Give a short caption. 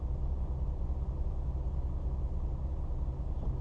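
DAF lorry's diesel engine running, heard from the cab.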